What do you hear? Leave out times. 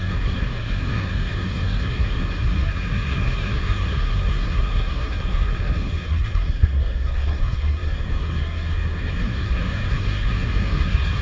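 Adly Hurricane 320 quad's engine running under way.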